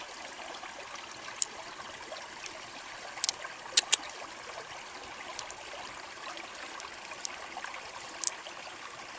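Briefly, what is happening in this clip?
A shallow stream running steadily over rocks, with scattered small clicks as pearls are picked from an opened mussel and knock together in the hand.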